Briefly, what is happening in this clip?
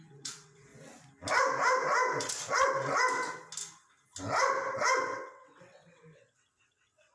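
Doberman barking.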